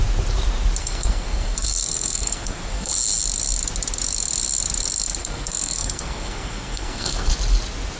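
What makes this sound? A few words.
fishing reel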